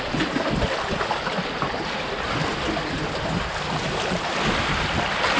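Small sea waves washing and splashing against shoreline rocks, with wind buffeting the microphone in irregular low gusts.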